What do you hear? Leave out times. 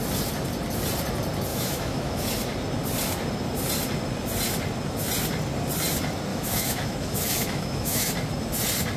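Three-dimensional box folder gluer machine running: a steady mechanical clatter and rumble of its feeder, belts and rollers.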